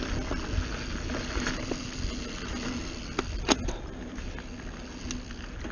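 Mountain bike rolling fast over a dirt singletrack: a steady rumble of tyres on dirt and wind on the camera microphone, with a few sharp clicks from about the middle on.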